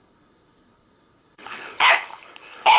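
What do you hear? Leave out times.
Puppy barking in short, sharp yaps at its own reflection in a mirror.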